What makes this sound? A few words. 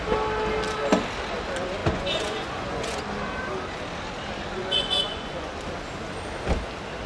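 traffic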